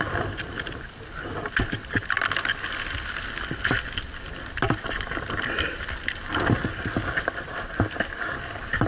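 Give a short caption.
Ice axe picks striking and scraping hard, brittle ice that they barely bite into at −19 °C, with metal climbing gear clinking. Sharp knocks come at irregular intervals.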